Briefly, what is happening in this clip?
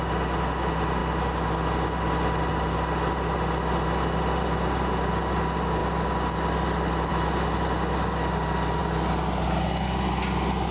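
An engine running steadily at idle: a constant low hum with a few faint, thin steady tones above it.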